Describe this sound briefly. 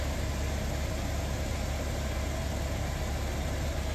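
Helicopter in flight.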